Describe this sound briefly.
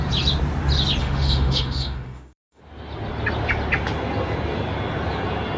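Small birds chirping: a run of quick, repeated downward chirps over a low rumble.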